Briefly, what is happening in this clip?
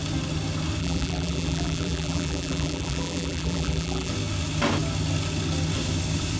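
Mizuna and chirimen jako (tiny dried sardines) sizzling as they are stir-fried in a frying pan, over a steady low hum. A few sharp clicks of a utensil against the pan break through the sizzle.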